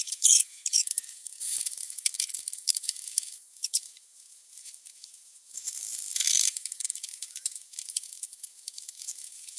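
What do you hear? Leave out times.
Chain hoist being hauled by hand to lift an engine.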